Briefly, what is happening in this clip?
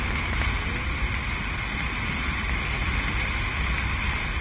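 Steady rush of wind over an action camera's microphone as a tandem parachute glides under an open canopy.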